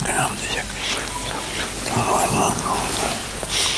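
A man murmuring faintly under his breath in short broken phrases, near the start and again in the middle, like a prayer said half-aloud.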